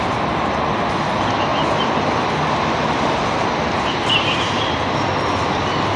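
Steady outdoor background hum of distant traffic. A short, loud, high call sounds right at the start, and two faint high chirps come later.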